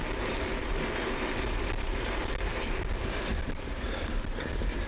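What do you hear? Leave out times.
Wind buffeting the microphone over the steady rumble of a Kulana tandem bicycle's tyres rolling on asphalt, a loud, continuous rushing noise.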